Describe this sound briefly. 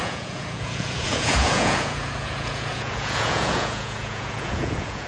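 Water washing in waves, with wind on the microphone.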